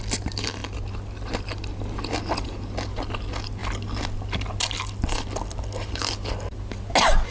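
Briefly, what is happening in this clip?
Close-miked chewing of fried instant noodles, with many small wet clicks and smacks.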